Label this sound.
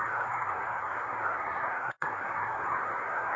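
static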